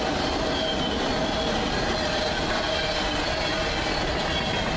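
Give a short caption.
Empty steel coal hopper cars of a unit coal train rolling past, wheels rumbling steadily on the rails. A faint high wheel squeal rides on top.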